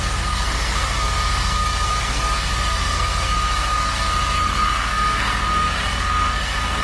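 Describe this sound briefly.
Tormach 1100M CNC mill running.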